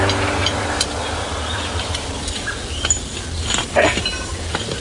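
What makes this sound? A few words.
lug wrench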